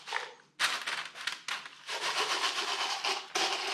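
Crushed glass pieces poured out of a plastic cup onto wax paper, giving a dense crackly tinkling rattle. It starts about a second in, dips briefly near two seconds and carries on.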